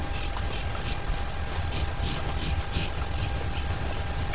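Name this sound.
razor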